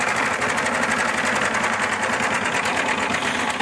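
Single-cylinder diesel engine of a walk-behind power tiller running steadily, with a fast, even chugging beat.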